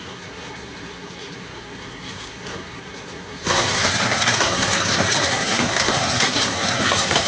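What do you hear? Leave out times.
Hard-rock ore processing machinery running. It starts as a steady motor hum while crushed rock slides along a vibrating feeder.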